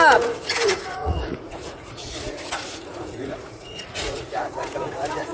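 A drawn-out voice call that ends under half a second in, then only faint, distant voices.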